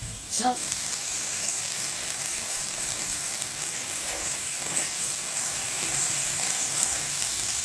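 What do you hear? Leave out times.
Tomatoes, peppers and onions frying in a nonstick pan with a steady sizzle, while a plastic spatula stirs and scrapes them with scattered clicks and taps.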